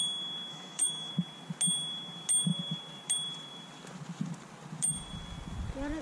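Bicycle bell rung six times in quick, irregular succession, each a sharp ding that rings on briefly.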